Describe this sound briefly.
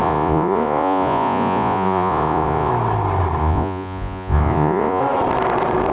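Toyota MK5 Supra's B58 turbocharged inline-six revved in a string of short blips, each rising and falling in pitch, through a Fi Exhaust valvetronic catback.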